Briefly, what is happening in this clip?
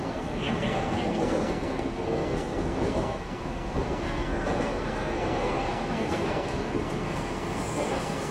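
JR Kyushu 813 series electric train running, heard from inside the leading car: a steady rumble of wheels on rail with occasional clicks over rail joints.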